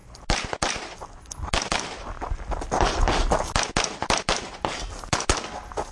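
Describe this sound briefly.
Rapid pistol fire from an optic-equipped competition pistol: dozens of shots in strings, many in quick pairs, with short pauses between groups.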